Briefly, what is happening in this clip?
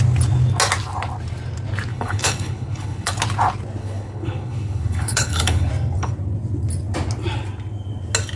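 Kitchen utensils clinking and tapping against dishes in irregular, scattered knocks, over a steady low hum.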